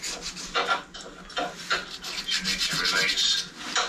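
Irregular scraping and rubbing, a few short strokes a second, as metal parts of a classic Mini door are worked by hand.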